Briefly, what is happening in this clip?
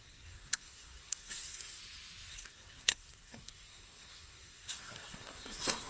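A kayak on a calm river.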